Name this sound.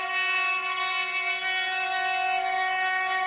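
train horn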